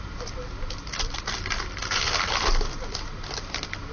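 Trading-card pack wrapper from a Panini Prizm football blaster crinkling and being torn open, a run of crackles that builds to its loudest rip about two and a half seconds in, then tapers off.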